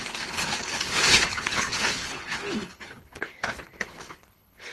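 Paper and packaging rustling and crinkling for about three seconds, loudest a little over a second in, then a few light clicks and softer rustles as a sheet of paper is handled.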